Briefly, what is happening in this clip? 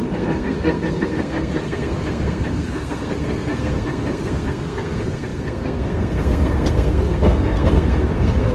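Heritage electric tram running along its track.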